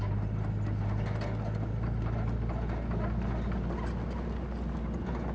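Komatsu D31PX crawler bulldozer's diesel engine running steadily under load, its note dropping lower about one and a half seconds in, with irregular clanks and knocks from the steel tracks and the rock being pushed by the blade.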